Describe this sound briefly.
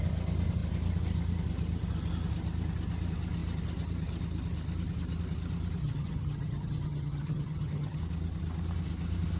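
The 1936 Diamond T 221D fire truck's engine idling steadily.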